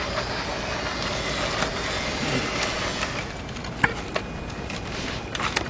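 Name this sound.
toy motor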